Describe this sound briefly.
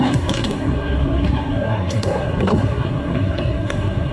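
A few faint clicks and light scraping of a steel 0.10 mm feeler gauge blade being slid through the exhaust valve clearance at the rocker adjuster of a Yamaha TTR125 engine.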